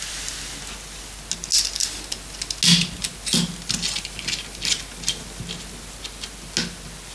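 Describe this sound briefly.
Scattered sharp clicks and taps of a screwdriver and small metal parts handled against a plastic case on a workbench, as wire terminals are screwed down.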